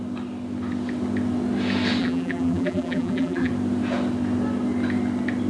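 iPhone on-screen keyboard clicks as an email address is typed: short, light ticks, two or three a second, over a steady low hum.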